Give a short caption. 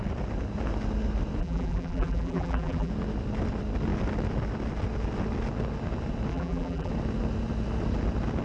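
Off-road vehicle engine running at a steady cruising speed while riding a gravel road, its pitch holding nearly level with a couple of brief dips, under wind buffeting the microphone and the rumble of tyres on gravel.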